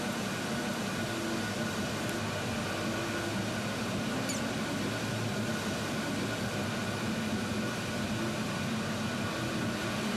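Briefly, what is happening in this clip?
Steady road and engine noise heard from inside a car cruising through a highway tunnel: a constant hum with a few steady tones under the tyre rush.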